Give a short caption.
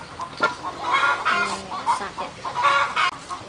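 Chickens clucking on and off.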